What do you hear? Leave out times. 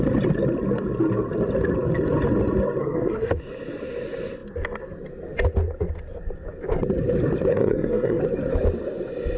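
A scuba diver's regulator breathing underwater.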